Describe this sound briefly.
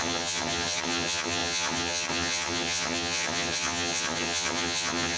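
Ruston Hornsby-type stationary diesel engine running steadily at slow speed.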